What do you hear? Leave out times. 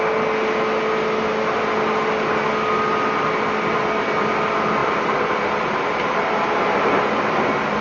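Seibu 10000 series limited express train running steadily at speed, heard from inside the passenger car: an even rumble with a steady hum.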